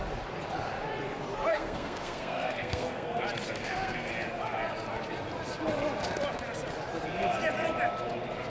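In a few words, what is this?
shouting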